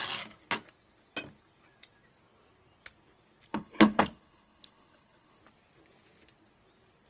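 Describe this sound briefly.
Eating sounds from a wrap of raw leafy greens. It starts with a few sharp clicks of stainless-steel chopsticks.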